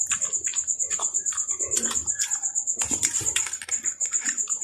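Wet chewing and lip-smacking clicks of someone eating soft, ripe jackfruit bulbs, irregular and close to the microphone. A steady, pulsing high-pitched whine runs underneath.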